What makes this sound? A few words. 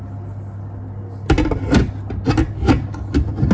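kitchen tap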